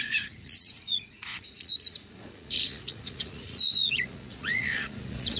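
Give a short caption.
Young, still speckled ('trotol') tledekan laut singing: bursts of quick, high whistled notes that rise and fall, broken by short pauses and a few sharp clicks.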